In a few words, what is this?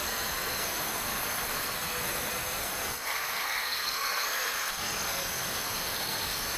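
stone cutter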